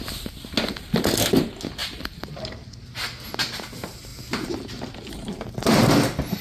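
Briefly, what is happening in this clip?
Rummaging through a plastic toolbox.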